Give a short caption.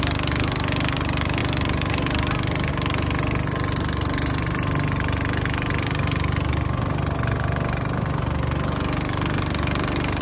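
Small motorboat's engine running steadily under way.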